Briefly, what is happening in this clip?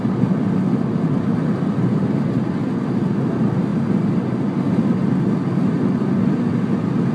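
Steady road and tyre noise with engine hum inside a car cabin at motorway speed.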